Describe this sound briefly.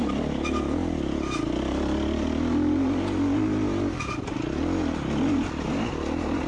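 KTM EXC 250F enduro bike's single-cylinder four-stroke engine running hard, its pitch rising and falling as the throttle opens and closes.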